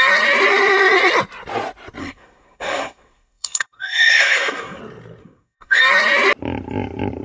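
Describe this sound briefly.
Horses whinnying.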